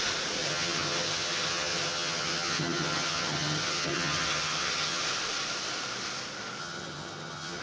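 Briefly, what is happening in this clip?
Cooked dal poured into hot spiced oil in a wok, sizzling loudly as the lentils hit the oil: the tempering (tadka) of the dal.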